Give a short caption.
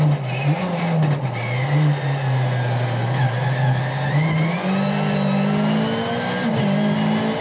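Mercedes 190E 2.3-16's 2.3-litre sixteen-valve four-cylinder engine, heard from inside the car. It is driven hard at full throttle, and the revs climb and fall again and again with gear changes and lifts, with a high whine following the revs.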